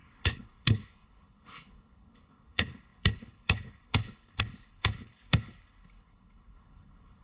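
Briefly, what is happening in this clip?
Sharp blows of a hand tool striking wood: two pairs of strikes.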